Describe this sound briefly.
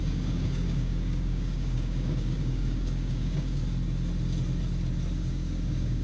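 Kubota B2601 compact tractor's three-cylinder diesel engine running steadily under throttle as it drives over loose gravel.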